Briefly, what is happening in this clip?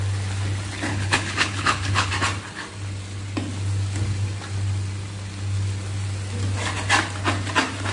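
Marinated chicken breasts sizzling steadily on an iron tawa while a spatula scrapes and clicks against the pan, in two short spells, as the pieces are flipped over.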